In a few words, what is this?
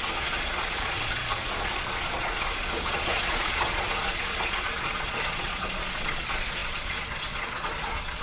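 frying oil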